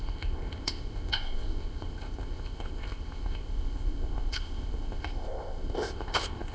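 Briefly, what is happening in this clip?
Close-up eating sounds: a man chewing and biting into bran bread and a forkful of rice and vegetables, with a metal fork clinking and scraping on the plate in irregular sharp clicks.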